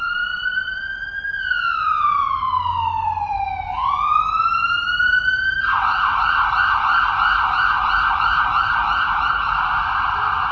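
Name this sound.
siren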